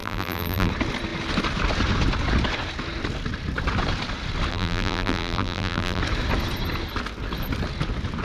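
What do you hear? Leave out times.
Mountain bike riding down a rough dirt and rock singletrack: tyres crunching over the ground, and the bike rattling over bumps with many short knocks, under a steady rush of wind on the microphone.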